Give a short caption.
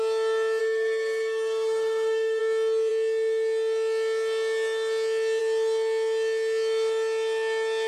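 ACA P-10 single-tone rotating electromechanical siren sounding a steady alert tone at full speed, its level slowly swelling and fading as the rotating horn sweeps past.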